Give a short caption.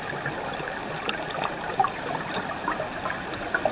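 Underwater sound of a scuba dive.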